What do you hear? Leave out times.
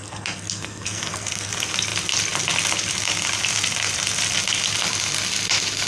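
Chopped green chillies frying in hot mustard oil in a nonstick pan.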